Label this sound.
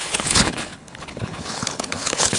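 handling noise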